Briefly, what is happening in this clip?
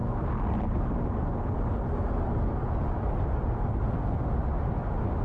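A car driving at expressway speed, heard from a camera mounted outside the car: steady road, tyre and wind noise with the engine's low hum rising and falling now and then.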